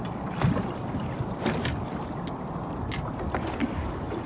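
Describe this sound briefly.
Choppy river water lapping and slapping against a boat's hull: a steady rush with irregular small splashes and knocks.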